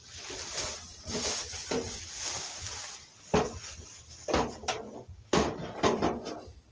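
Plastic wrapping rustling and crinkling as it is pulled off a two-burner sheet-metal gas stove, followed in the second half by several knocks and clunks as the stove is handled and set down on the table.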